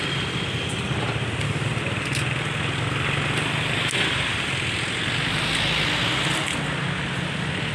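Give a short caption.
Airliner jet engine noise.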